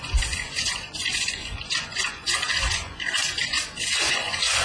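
Trading cards and their packaging being handled: a run of short, dry rustles, scrapes and slides, the loudest about four seconds in.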